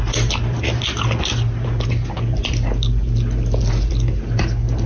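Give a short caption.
Close-miked chewing and biting of beef ribs and rice, with many scattered soft clicks over a steady low hum.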